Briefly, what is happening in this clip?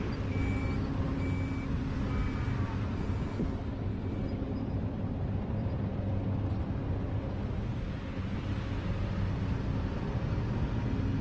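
Diesel engines of a tipper truck and a Caterpillar D6K XL crawler dozer running steadily.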